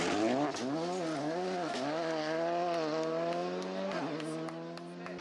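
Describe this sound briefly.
Rally car on loose gravel.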